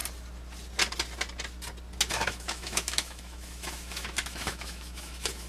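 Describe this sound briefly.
A folded paper instruction leaflet crinkling and rustling in the hands as it is folded up.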